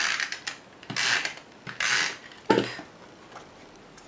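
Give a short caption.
Tape-runner adhesive dispenser drawn across the back of a card panel in four short ratcheting strokes.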